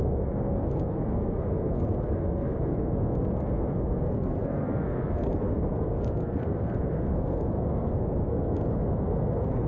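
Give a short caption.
Steady wind rumble on the microphone of a camera mounted on the bow of a small motorboat running across choppy water, with faint scattered ticks above it.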